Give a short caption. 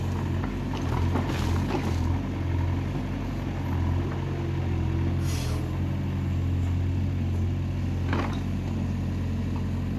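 Mini excavator's diesel engine running with a steady low hum as it digs.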